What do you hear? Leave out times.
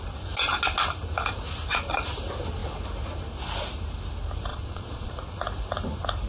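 Shoe being polished.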